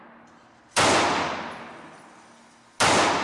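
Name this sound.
pistol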